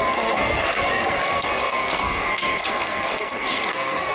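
Two electric multiple-unit local trains running side by side on parallel tracks: a steady rumble with a faint high whine and a few sharp clicks.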